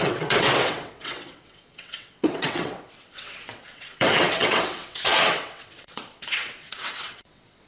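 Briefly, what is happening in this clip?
Irregular knocks, clunks and rattles of a Scheppach HS100S table saw and its sheet-steel stand being handled, turned upright and set down on its feet.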